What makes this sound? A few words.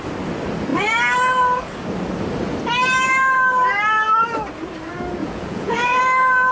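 cat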